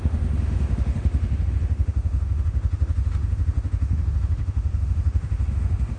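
ATV engine running: a steady, fast, low pulsing.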